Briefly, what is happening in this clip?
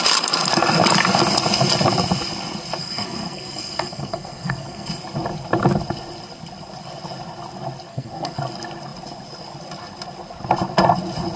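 Musto Skiff sailing dinghy moving through the water: water rushing and splashing along the hull.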